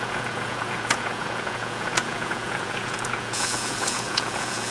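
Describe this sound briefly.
A pot of squid and radish braise simmering on an induction cooktop, with the cooktop's steady electrical hum under the bubbling. Kitchen scissors snip chili peppers over the pot, giving a few short sharp clicks.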